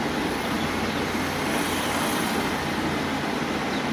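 Steady background noise, an even hum and hiss with no distinct events.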